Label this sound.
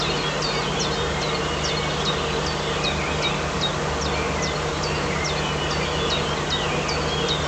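bird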